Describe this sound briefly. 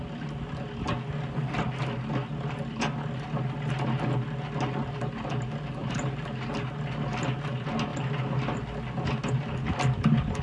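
Hand-cranked stainless-steel honey extractor spinning uncapped comb frames to fling out the honey: a steady whir from the crank gears and spinning basket in the metal drum, with many small ticks.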